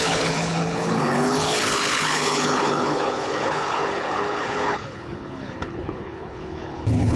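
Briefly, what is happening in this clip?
Two drag cars launching off the line, their engines rising in pitch as they pull away.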